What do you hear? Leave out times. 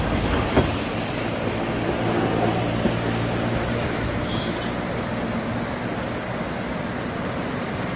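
Steady rush of a strong river current flowing past the bank, with a low engine hum from traffic underneath.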